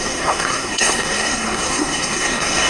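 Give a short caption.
Metal tongs lightly clinking against a red enamelled pot a few times while lifting out broccoli, over a faint steady background hiss.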